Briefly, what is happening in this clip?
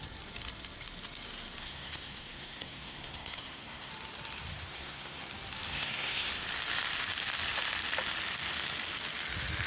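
Hake steaks sizzling in hot oil in a grill pan.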